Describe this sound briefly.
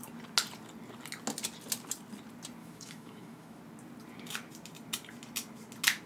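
Snow crab legs being eaten: scattered clicks and cracks of shell being broken and picked apart.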